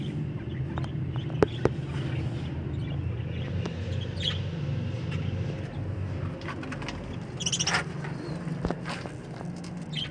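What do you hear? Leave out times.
Budgerigars giving short, scattered chirps over a steady low rumble.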